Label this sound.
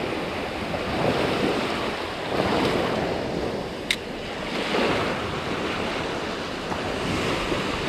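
ocean waves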